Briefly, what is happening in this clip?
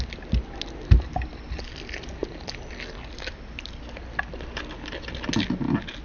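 A person chewing and eating food close to the microphone: irregular wet clicks, crunches and mouth sounds scattered throughout, with food picked up by hand.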